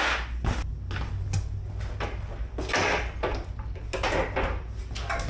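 Foam packaging wrap rustling as a part is unwrapped by hand, with a sharp click just after the start and several rustling swishes, the loudest about two and a half seconds in.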